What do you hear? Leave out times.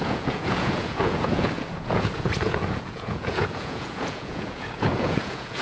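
A metal tent peg being hammered into the ground.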